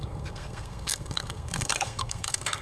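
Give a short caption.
Wood fire crackling and popping in a converted wood-stove sap evaporator.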